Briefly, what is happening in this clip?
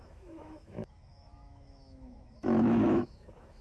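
A frog's rapid, steady trill of croaking.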